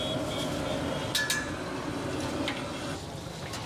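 Street-stall kitchen clatter: a few sharp metal clinks, two close together about one and a half seconds in, over a steady background of street noise.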